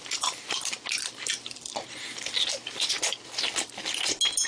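A person chewing a mouthful of food, with many short, sharp mouth clicks, several a second.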